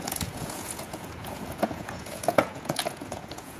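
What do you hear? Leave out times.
Stiff clear plastic blister packaging being handled and pulled open, crinkling and crackling in irregular bursts.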